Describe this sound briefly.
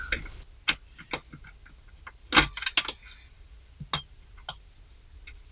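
Irregular metallic clicks and clinks of a socket wrench and the steel fuel-filter retainer being undone and lifted off.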